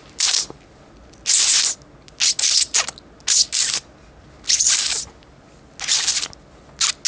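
A string of short hissing, scratchy noises, about nine in all, irregularly spaced with quiet gaps between them.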